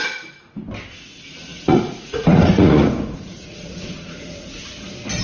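Kitchen tap running into a stainless steel sink while dishes are rinsed, with a clink at the start, a few louder knocks and clatters of crockery in the sink about two to three seconds in, and more clinks near the end.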